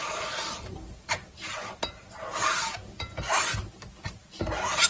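Diced cucumber being scraped off a plastic cutting board into a glass bowl: about five rasping swishes, with a few soft knocks, one near the end.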